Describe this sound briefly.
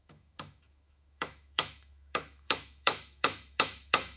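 Claw hammer driving a wooden wedge into a sawhorse's mortise-and-tenon joint to spread and lock the tenon. Two light taps.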